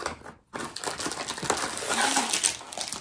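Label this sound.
plastic wrap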